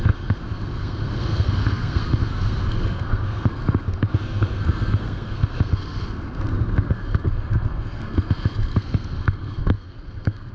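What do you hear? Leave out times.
Wind rumbling over a GoPro 8 Black's microphone while the rider slides downhill, with the hiss and scrape of edges on snow and many small irregular knocks from chattering over the snow surface.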